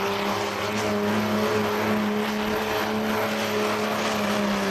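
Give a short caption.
Dodge Ram's Cummins inline-six turbodiesel at full throttle, pulling a weight-transfer sled. It runs at high revs with its pitch sagging slowly as the load builds.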